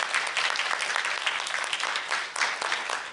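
Audience applauding, with single sharp claps standing out from the patter; the clapping dies away near the end.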